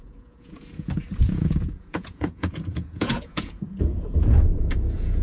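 Mercedes-Benz SLK250 CDI's 2.2-litre four-cylinder diesel engine starting about three and a half seconds in and settling into a steady low idle, after a few clicks and a brief low rumble.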